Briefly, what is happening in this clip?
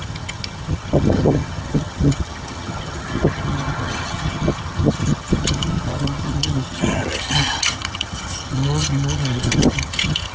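A screen spline roller and hands pressing rubber spline into the aluminium channel of a pool-enclosure frame, making scattered clicks and rubbing.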